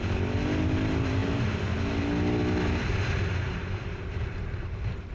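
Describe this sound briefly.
2017 Yamaha WR250F's single-cylinder four-stroke engine running under way, with wind noise on the helmet camera.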